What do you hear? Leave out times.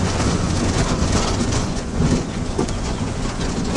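Car engine and road noise heard from inside the cabin while driving slowly, a steady low drone whose pitch shifts a few times.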